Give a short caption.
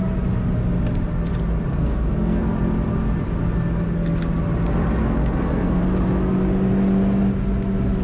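A car's engine under hard load, heard from inside the cabin during a fast track lap, running with a steady drone over tyre and road noise as the car accelerates.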